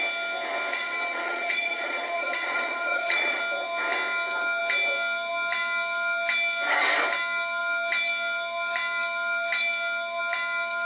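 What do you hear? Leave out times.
Sound decoder of a Bachmann C-19 large-scale model steam locomotive playing steam-locomotive sounds through its speaker. A locomotive bell rings steadily in repeated strikes.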